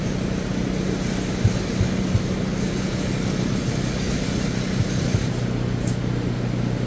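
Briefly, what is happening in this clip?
Steady low machine hum.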